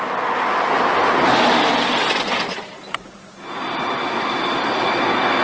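A car driving on a test track: steady tyre and road noise that swells and then fades, broken by one sharp click a little past halfway. After the click the road noise of a car approaching at speed comes back with a steady whine over it.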